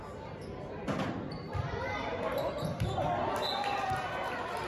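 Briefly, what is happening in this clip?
A volleyball being played in a gym.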